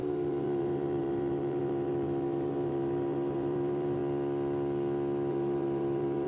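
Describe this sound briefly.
Honda Grom's 125 cc single-cylinder four-stroke engine at high revs on track.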